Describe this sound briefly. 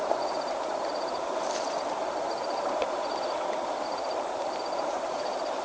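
A porcupine feeding.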